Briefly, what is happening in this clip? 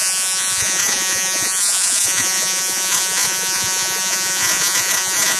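Handheld power tool grinding out the inside of a fan blade's hub hole so that the motor shaft fits deeper.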